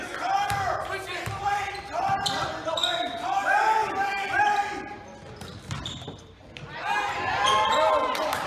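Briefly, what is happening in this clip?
A basketball bouncing on a hardwood gym floor, with players and spectators calling out in the echoing gym.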